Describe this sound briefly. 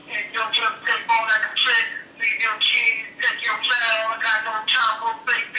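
A man rapping a verse in a fast, unbroken flow, heard over a phone line with a thin, squawky tone. A few short vocal sounds and a pause come first.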